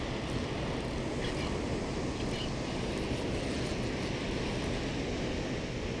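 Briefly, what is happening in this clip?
Steady rush of water pouring through a dam spillway, an even, unbroken noise.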